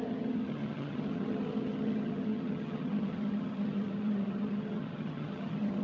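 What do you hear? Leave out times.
Nissan 370Z's 3.7-litre V6 through a Tomei titanium cat-back exhaust droning at a steady pitch at motorway speed, heard from inside the cabin.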